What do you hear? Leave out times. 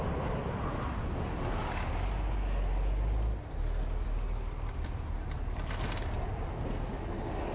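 City street traffic.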